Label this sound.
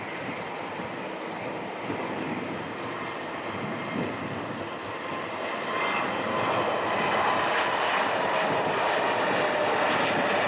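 jet engine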